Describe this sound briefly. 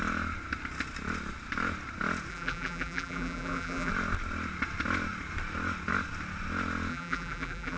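Dirt bike engine revving up and down while riding a rough forest trail, with knocks over bumps.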